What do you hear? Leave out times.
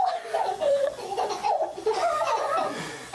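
People laughing hard, in repeated bursts.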